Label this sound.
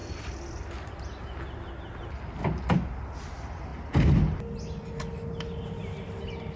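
car door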